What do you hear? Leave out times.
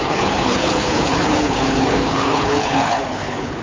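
Several sprint car engines racing around an oval track, a loud continuous engine note whose pitch keeps rising and falling as the cars accelerate down the straights and lift for the turns.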